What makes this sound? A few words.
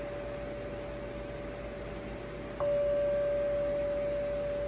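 singing bowl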